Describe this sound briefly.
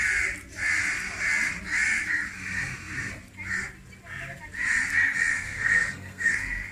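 Crows cawing.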